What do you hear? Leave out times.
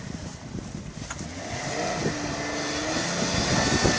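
Volkswagen Touareg engine revving up in two long surges as the stuck SUV tries to get moving on the slope. A high hiss rides on the first, louder surge.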